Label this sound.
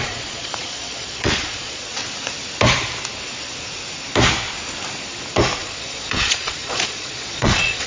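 chopping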